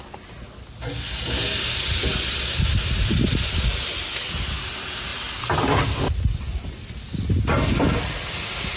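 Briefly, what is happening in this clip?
Steady hiss from the hot smoker cabinet, broken by a few dull knocks and clanks as whole seasoned chickens are set onto its metal rack shelves.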